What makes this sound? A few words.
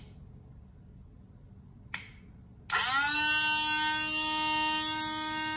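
portable blender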